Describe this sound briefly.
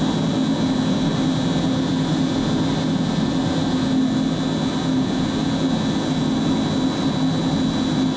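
MultiCam 5000 Series CNC router running, with its spindle and dust extraction going as the head travels over the table. It makes a steady high whine over a constant low hum.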